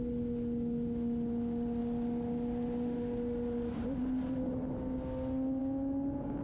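Kawasaki ZX-10R inline-four engine running at highway cruise under wind noise. Its pitch sags slightly, gives a brief wobble about halfway through, then climbs slowly as the bike gathers speed.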